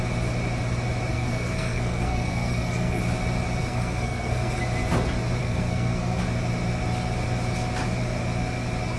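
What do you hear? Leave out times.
Steady hum of a laundromat's commercial front-loading washing machines running, with a few faint clicks.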